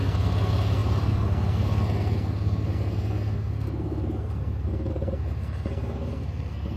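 A vehicle engine idling with a steady low hum, with a few short faint pitched tones over it in the second half.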